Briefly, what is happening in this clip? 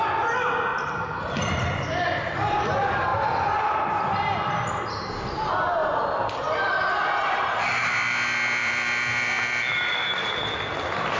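Basketball game in a gym: voices shouting and a basketball bouncing on the hardwood court.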